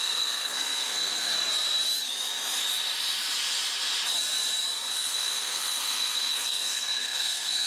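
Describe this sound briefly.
Hose-fed gas torch burning with a steady hiss and a high whistle, its flame heating an aluminium joint for brazing.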